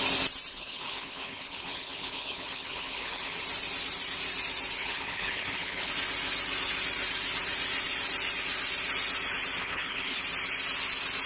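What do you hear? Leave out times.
Sawmill band saw running steadily while sawing a rengas log into boards.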